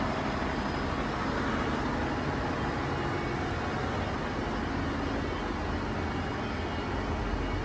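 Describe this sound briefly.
Ship's engine-room machinery running: a loud, steady drone with a low hum underneath.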